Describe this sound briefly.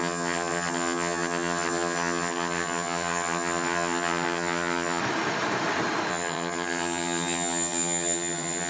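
Model gas turbine running hard: a loud jet roar with a high-pitched whine.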